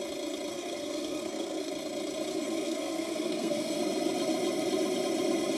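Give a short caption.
Simulated truck engine sound played through the speaker of an ESS-DUAL+ sound module on a Traxxas TRX6 Unimog RC crawler, running steadily near idle.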